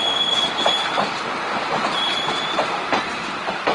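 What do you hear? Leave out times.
Passenger train coaches rolling past, their wheels clattering over rail joints with irregular clicks and brief high-pitched wheel squeals that come and go.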